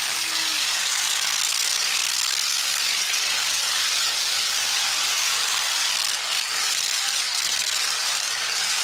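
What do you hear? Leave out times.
Demolition derby trucks' engines running in the arena, heard as a loud, steady, harsh noise without a break.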